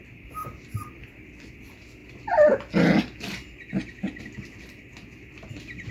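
Puppies playing, heard mostly as a short falling whine about two and a half seconds in, followed at once by a louder, rough growl, with a few small scuffling clicks around it.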